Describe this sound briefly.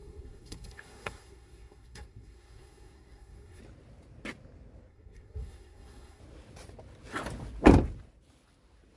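A Citroën C4 Cactus engine running steadily.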